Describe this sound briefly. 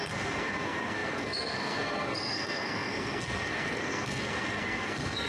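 Basketball game on a hardwood court: sneakers squeak in short high chirps a few times and a ball thumps now and then, over a steady hum of the hall.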